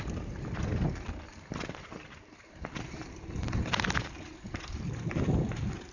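Wind buffeting the microphone of a phone carried on a moving bicycle: uneven low rumbling gusts, with a few short clicks.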